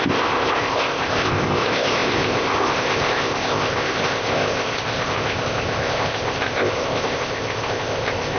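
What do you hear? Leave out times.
Off-road 4x4 vehicle driving over a rough track: the engine runs low and steady under frequent knocks and rattles from the body and suspension.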